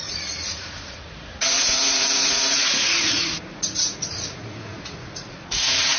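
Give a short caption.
Power drills run in three bursts.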